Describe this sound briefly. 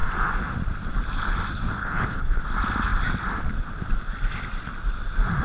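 River water rushing past a paddled kayak.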